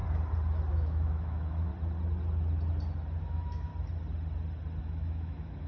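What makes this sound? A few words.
traffic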